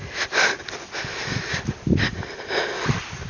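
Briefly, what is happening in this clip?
A woman breathing hard in repeated breaths while doing burpees.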